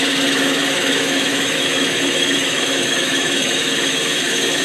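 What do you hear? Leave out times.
Vertical CNC wood lathe cutting a spinning wooden blank: a steady machine whine with the rasping hiss of the cutter shaving wood.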